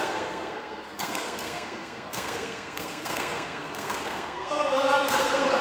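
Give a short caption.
Badminton rackets hitting the shuttlecock in a rally.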